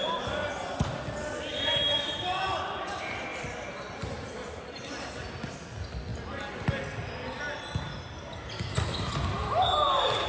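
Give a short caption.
Indoor volleyball on a hardwood court: sneakers squeaking on the floor, the ball thudding as it is bounced and hit, and players' voices calling out, all echoing in a large hall.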